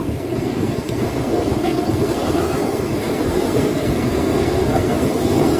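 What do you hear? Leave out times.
Ocean surf breaking and washing onto a stony beach: a steady low rush that slowly grows louder.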